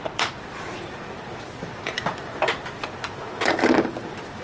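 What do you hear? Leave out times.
Small sharp clicks and taps from an art marker being worked against a ceramic palette and paper.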